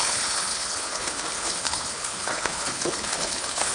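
Meat sizzling on a hot grill grate (pork skewers, bratwurst and patties), a steady hiss with occasional small crackles.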